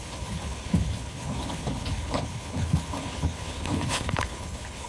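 Scattered thumps and knocks of boots and gear on an aluminium boat deck, with a sharper scrape and clatter about four seconds in.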